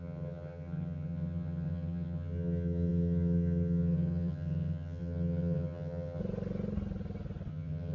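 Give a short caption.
Small motorcycle engine running at low speed, a steady hum that grows louder in short spells several times, with a faint high thin tone above it.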